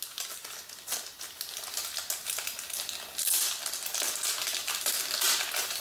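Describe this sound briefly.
Thin plastic packaging being crinkled and crumpled as it is handled and opened.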